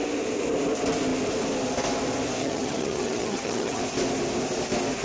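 A pack of NASCAR Camping World Truck Series trucks racing past on the dirt oval, their many V8 engines running at once in a loud, dense drone.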